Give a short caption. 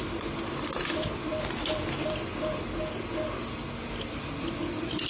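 Handling noises as adhesive dots are peeled from a plastic backing sheet and pressed onto small black plastic SMD tape holders: scattered sharp clicks and taps.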